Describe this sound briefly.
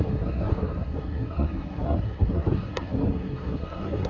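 Wind buffeting the microphone.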